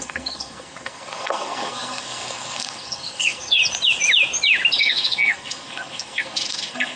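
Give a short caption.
Small birds chirping and twittering in quick repeated notes over a steady low background noise.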